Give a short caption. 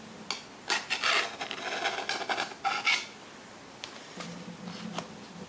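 A flat metal spatula scraping across the rims of stainless steel mousse rings, levelling cream cheese mousse. It comes in three bouts of scraping with sharp clicks of metal on metal.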